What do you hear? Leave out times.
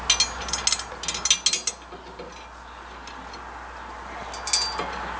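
Small bolts and washers clinking against a steel hitch light bracket as they are fitted by hand.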